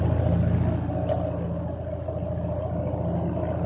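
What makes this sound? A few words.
aircraft engine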